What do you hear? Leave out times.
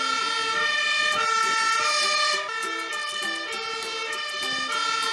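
Fire engine's two-tone siren sounding continuously.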